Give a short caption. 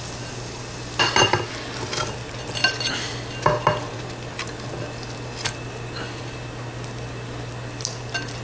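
Plastic food packets and a plastic container crinkling and light knocks against a ceramic bowl as toppings are shaken onto a bowl of rice, in scattered short bursts.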